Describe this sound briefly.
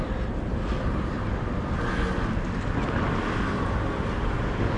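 City street traffic at an intersection: cars passing and turning, a steady rumble of engines and tyres on the road.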